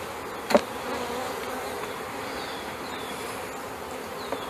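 A honeybee colony buzzing steadily around an open hive as it is being worked. A single sharp knock about a second in.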